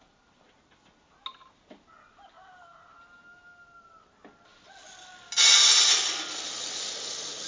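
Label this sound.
pouring water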